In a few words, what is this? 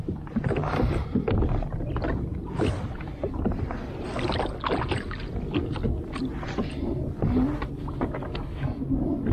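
kayak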